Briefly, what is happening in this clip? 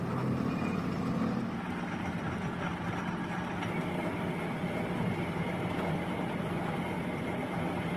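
Metal lathe running steadily while its tool cuts grooves into a spinning steel part: a constant motor hum under the even hiss of the cut, with a few light ticks.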